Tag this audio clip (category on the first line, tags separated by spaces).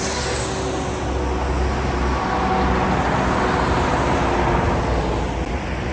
Sound effects > Vehicles
highway road truck